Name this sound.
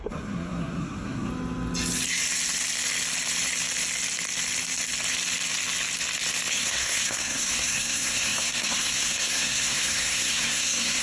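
frying meat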